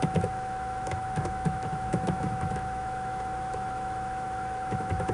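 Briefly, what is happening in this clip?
Typing on a computer keyboard.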